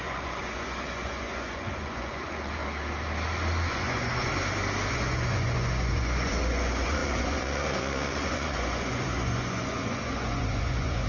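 Diesel engines of an erixx Alstom Coradia LINT railcar running up as it pulls out of the station, the low engine note stepping up about four seconds in and shifting again near the end.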